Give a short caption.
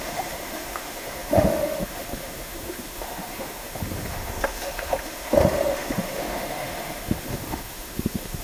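Muffled underwater sound picked up from inside a sealed waterproof camera housing.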